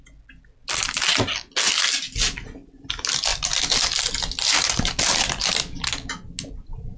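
Panini Prizm hobby card pack wrapper being torn open and crinkled by hand, in a series of irregular rustling, tearing bursts.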